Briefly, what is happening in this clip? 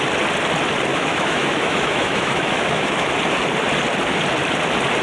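Shallow river water rushing over rocks and small rapids: a steady, even rush.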